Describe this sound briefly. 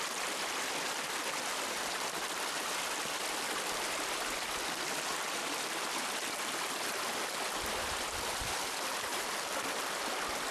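Shallow forest creek running over rocks.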